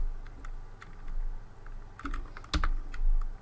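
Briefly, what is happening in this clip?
Irregular clusters of clicks and taps from a computer keyboard and mouse being worked, over a low steady hum.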